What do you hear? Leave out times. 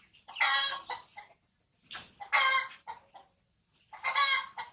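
A baby monkey crying.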